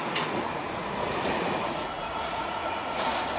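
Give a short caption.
Loaded freight wagons rolling past at speed: a steady rushing rumble of wheels on rail with rapid clicking over rail joints and a brief faint wheel squeal.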